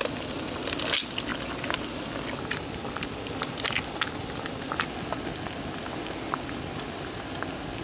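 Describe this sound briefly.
Steel wok and its metal lid knocking and clinking.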